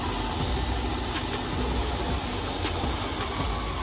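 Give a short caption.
Shoe finishing machine running steadily while a small spinning cutter on its spindle trims the edge of a leather double sole.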